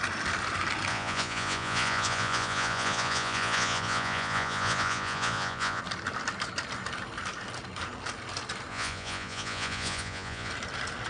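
Plarail C12 steam locomotive toy running on plastic track: its battery motor and gearbox whirring steadily, with a rapid clatter of clicks from the wheels and container wagons rolling over the track joints. Louder in the first half as it passes close, fainter as it goes away round the loop.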